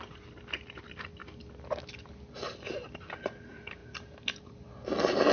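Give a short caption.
Close-miked eating: biting and chewing on sauce-soaked fried food, with small clicks of wooden chopsticks.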